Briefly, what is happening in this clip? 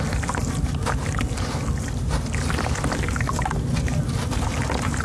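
Wet white sand-cement block crumbled by hand over a basin of water: many small crisp crackles and gritty crumbling as sand and pieces fall and splash into the water, over a steady low rumble.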